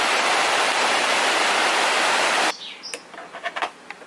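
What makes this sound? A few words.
river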